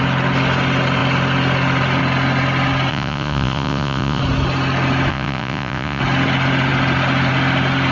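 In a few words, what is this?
tractor engine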